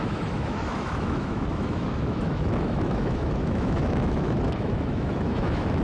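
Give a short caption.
Volvo demolition excavator working a wrecked building: its diesel engine running under a steady low rumble.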